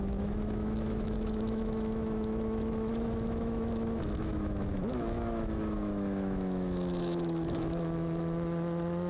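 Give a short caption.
Suzuki GSX-R1000 K7's four-cylinder engine under hard riding, heard from onboard.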